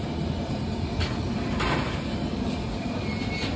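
Steady background noise of a busy street food stall, with a few sharp clicks; the loudest comes about one and a half seconds in.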